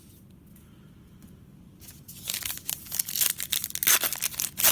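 Trading card pack wrapper being torn open and crinkled by hand. After about two seconds of quiet, a dense run of crackling and tearing starts and grows, loudest near the end.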